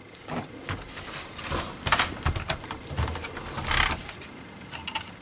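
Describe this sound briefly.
Plastic pry tool working around the edge of an HP 2000 laptop's plastic palmrest, with scattered small clicks and scraping rustles as the case is worked loose.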